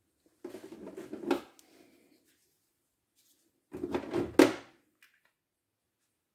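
Two bursts of hard plastic scraping and rattling, each ending in a sharp clack, as Makita 12V lithium-ion battery packs are pulled from their moulded slots in a plastic tool case. The first comes about a second in, the second about four seconds in.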